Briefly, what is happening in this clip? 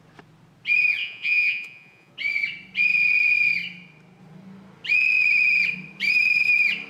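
A whistle blown in Morse code.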